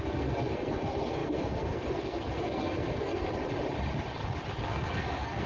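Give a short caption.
Passenger train running, heard from on board: a steady rumble of wheels on the rails.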